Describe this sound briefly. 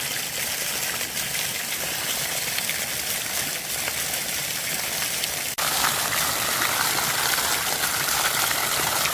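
Steady rush of running water.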